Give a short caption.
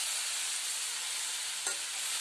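Taro stems and roselle leaves sizzling in hot oil in a metal wok as they are stir-fried with a steel spoon.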